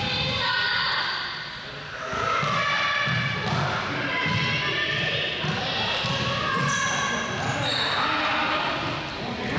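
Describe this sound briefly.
Several voices chattering in a large, echoing gym hall, with repeated thuds of balls bouncing on the floor.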